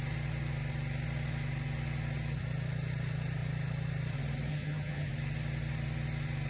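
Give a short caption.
Pressure washer running steadily: a constant engine drone under the hiss of the high-pressure spray jet blasting concrete paving, with the hiss shifting briefly a few times as the wand moves.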